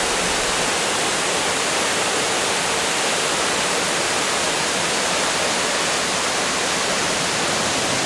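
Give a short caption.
A 30-metre waterfall falling in a walk-in aviary: a steady rush of water.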